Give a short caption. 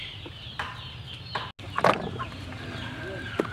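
Chickens in the background: chicks cheeping constantly in quick, high, falling peeps, with a hen's longer clucking calls now and then. Occasional sharp clicks and knocks come over the top.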